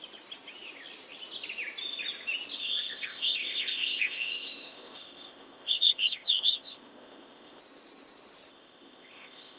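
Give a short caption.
Vegetable fritters deep-frying in hot oil in a wok: a high-pitched sizzle with dense crackling that swells and fades in waves, with a few brief lulls.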